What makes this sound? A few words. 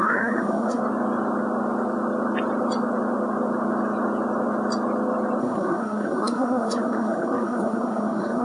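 plastic toy pieces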